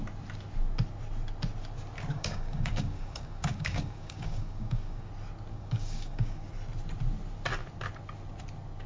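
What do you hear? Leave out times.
Irregular scattered clicks and taps of a computer keyboard and mouse, over a steady low hum.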